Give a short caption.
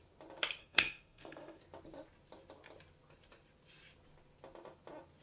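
Hard plastic parts of a Transformers Earthrise Sky Lynx figure clicking and clattering as it is handled and its joints are moved.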